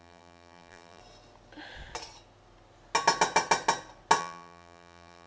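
A knife tapped quickly against the rim of a metal frying pan to knock butter off the blade: about seven sharp ringing clinks in a rapid run, then one more clink a moment later.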